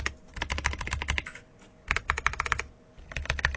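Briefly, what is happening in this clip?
Typing on an Epomaker Feker JJK84 75% mechanical keyboard fitted with Akko Jelly Sponge tactile switches and XDA-profile keycaps.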